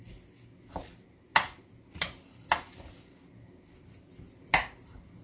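Raw minced meat, rice, onion and spices being mixed by hand in a wooden bowl, heard as a handful of sharp clicks and knocks, several about half a second apart.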